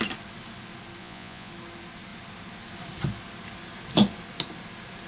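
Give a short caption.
Handling noise from a smartphone being worked on by hand: a few separate sharp clicks and taps of the phone frame.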